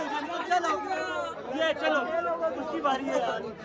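Several young men's voices talking over one another in lively group chatter.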